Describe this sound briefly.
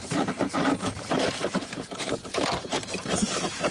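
New pleated cabin air filter rustling and scraping against the plastic filter housing of an Audi A5 as it is flexed and pushed into its slot, with many short clicks and knocks of the frame and trim.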